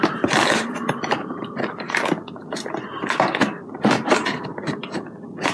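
Snack packaging crackling and crinkling as it is worked open by hand, in a string of sharp, irregular crackles.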